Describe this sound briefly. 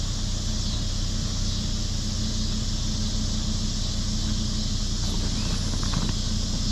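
Deflated inflatable kayak's vinyl skin being folded and rolled up.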